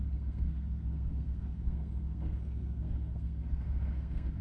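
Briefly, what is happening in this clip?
Steady low hum of a motor running.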